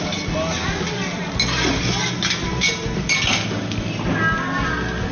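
Fried rice sizzling on a teppanyaki steel griddle while the chef's metal spatulas scrape and clatter against the plate in several short bursts, over a steady low hum.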